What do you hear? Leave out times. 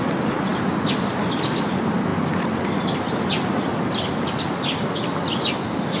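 Small birds chirping over and over above a steady low hum of distant traffic.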